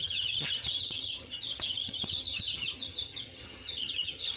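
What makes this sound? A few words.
chick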